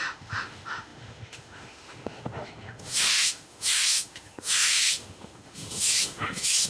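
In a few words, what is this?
duck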